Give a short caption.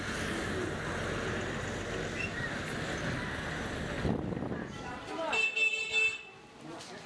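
Steady road and engine noise of a vehicle driving along a highway.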